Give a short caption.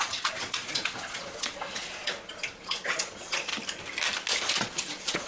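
Seven-week-old Boxer puppies playing and scrabbling about: a scatter of irregular quick clicks, scratches and rustles.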